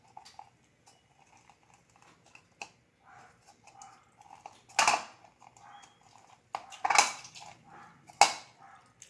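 Lemon half being twisted and pressed on a plastic hand juicer: three brief loud scraping squelches about five, seven and eight and a half seconds in, over faint repeated whining.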